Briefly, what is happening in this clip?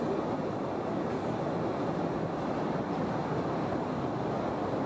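Cave tourist train running along its narrow-gauge track, heard from aboard an open carriage: a steady, unbroken noise of wheels on rail.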